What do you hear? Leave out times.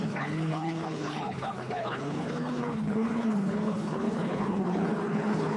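A pack of four-cylinder speedway sedans racing on a dirt oval, several engines running at once, their pitch rising and falling as the drivers get on and off the throttle through the turns.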